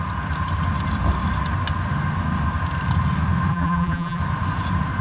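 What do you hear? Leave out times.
A small blade scraping a wet slate pencil, giving scattered short scratchy clicks. Under it runs a steady low rumble with a faint high whine.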